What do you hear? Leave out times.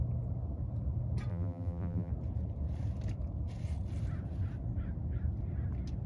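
Outdoor ambience.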